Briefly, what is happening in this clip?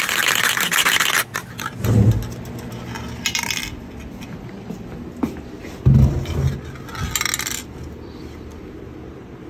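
Small metal hex nuts clinking and rattling as they are handled and set around a rubber mold.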